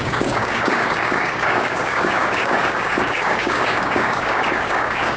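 Audience applause, many people clapping steadily, dying away near the end.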